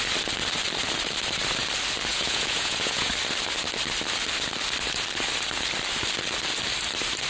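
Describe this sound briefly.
Steady rain falling on an umbrella overhead and on the surrounding leaves and path, with a dense, irregular stream of sharp taps from drops striking close by.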